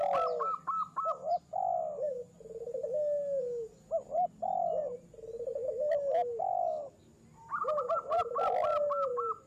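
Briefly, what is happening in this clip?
A dove-call lure recording mixing spotted dove, zebra dove and ringneck dove.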